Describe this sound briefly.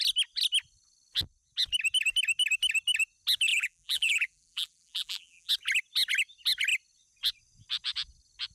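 Male sooty-headed bulbul singing its loud territorial call.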